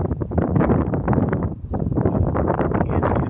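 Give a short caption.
Wind buffeting the camera microphone.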